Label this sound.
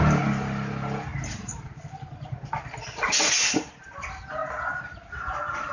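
rooster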